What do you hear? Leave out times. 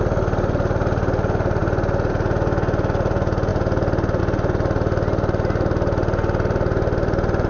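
160 cc single-cylinder four-stroke go-kart engine running at a steady speed, heard close up from on board the kart.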